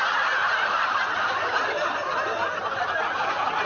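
Studio audience laughing, a steady wash of many voices.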